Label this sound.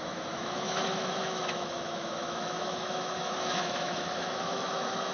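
brush mower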